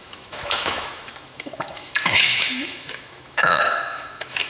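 A person burping three times, about a second and a half apart; the last burp drops low in pitch.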